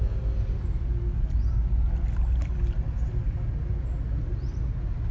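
Outdoor ambience at open water: a steady low rumble with faint water movement around a swimmer, and faint short high chirps about once a second.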